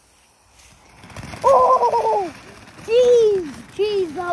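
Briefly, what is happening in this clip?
A ground fountain firework spraying sparks with a steady hiss.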